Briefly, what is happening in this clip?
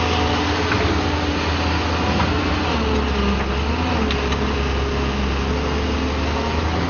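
Doosan excavator's diesel engine running steadily under load.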